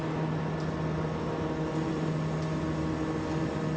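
Steady mechanical hum of a hot-spinning machine turning a red-hot steel scuba cylinder under a gas torch flame, with a constant low drone and even hiss: the open end is being spun closed to form the cylinder's neck.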